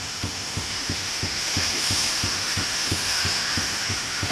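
A wooden spatula stirs oyster mushrooms into a sizzling masala in a clay pot, knocking and scraping against the pot about five or six times a second over a steady high sizzle.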